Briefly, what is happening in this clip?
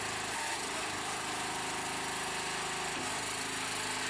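Honda GX390 13 hp single-cylinder gasoline engine on a Miller MB16 concrete power buggy, freshly started and running steadily while the buggy is driven. Its pitch shifts a little now and then.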